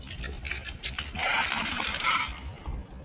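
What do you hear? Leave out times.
A dog panting in short, uneven breaths, with scraping and crunching steps on a gritty concrete bank.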